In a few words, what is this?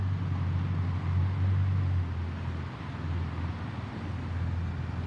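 jet engine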